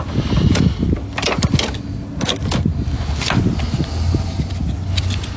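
Rustling and rubbing of a jacket sleeve against the camera, with scattered sharp plastic clicks and taps as a wiring connector is pushed and wiggled into the fuse box, not seating easily.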